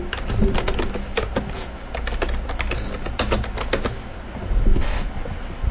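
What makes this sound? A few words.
keyboard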